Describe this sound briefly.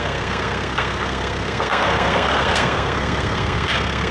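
TYM 574 tractor's diesel engine running while its front loader raises a sheet of metal roofing on pallet forks.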